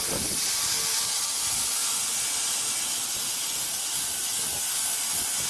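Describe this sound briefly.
Angle grinder fitted with a sanding disc, running and sanding a wooden walking stick: a steady hiss of abrasive on wood over the grinder motor's thin whine.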